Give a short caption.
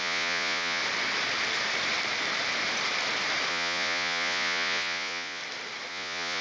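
Hail and heavy rain pelting down on surfaces.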